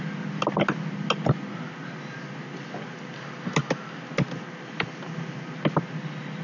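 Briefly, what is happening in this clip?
Computer mouse clicking: a dozen or so short sharp clicks, some single and some in quick pairs and triples, over a faint steady low hum.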